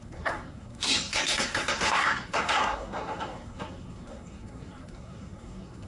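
Small plastic toy figurine knocked off a wooden shelf: one sharp knock about half a second in, then a quick run of clattering bounces that die away over about two seconds.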